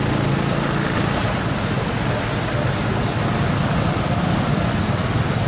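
Steady outdoor background noise with a low motor rumble, like road traffic running nearby.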